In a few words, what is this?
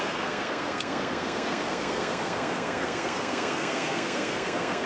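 ocean waves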